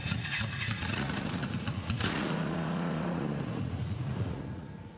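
Toyota 1UZ-FE V8 on an engine stand running just after catching on its first start-up calibration on an Ecumaster EMU Black ECU. Its speed rises and falls once about halfway through, then the engine fades away near the end as it dies.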